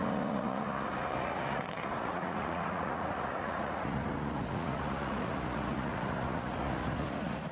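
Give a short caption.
Performance car engines accelerating hard, the engine note climbing and dropping back at each gear change as cars drive past.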